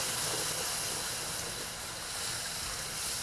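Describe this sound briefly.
Broth hissing and steaming as it is poured into a hot butter-and-flour roux in a frying pan to deglaze it, stirred with a wooden spoon.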